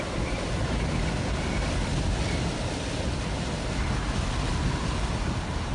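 Strong wind, estimated at 60 to 80 miles an hour, rushing steadily and buffeting the microphone with a low rumble, just behind a tornado that has passed overhead.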